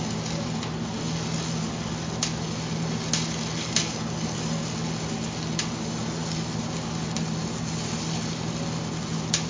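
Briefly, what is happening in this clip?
Stick welding of brass with a copper-alloy electrode at about 50 amps: the arc crackles and sizzles steadily, with scattered sharp pops, while it fills a worn, egg-shaped hole in a brass bearing.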